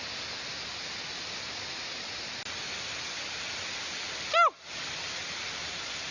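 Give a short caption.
Steady rushing of a three-tiered waterfall.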